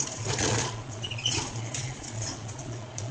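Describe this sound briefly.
Pet birds moving about a wire cage: a few faint clicks and scuffles of feet and beaks on wire and feeder cups.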